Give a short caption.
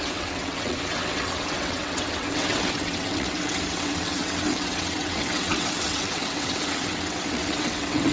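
Chicken curry cooking in a pan on the stove: a steady hiss of bubbling, sizzling gravy with a faint low hum underneath.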